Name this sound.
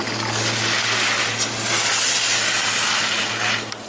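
skis on snow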